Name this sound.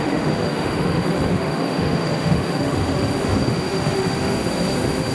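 freight train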